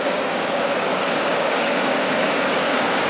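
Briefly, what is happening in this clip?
Two Volvo FH16 600 road trains driving past, their 16-litre straight-six diesel engines and tyres growing louder as they approach. The sound stays loud and steady while they go by.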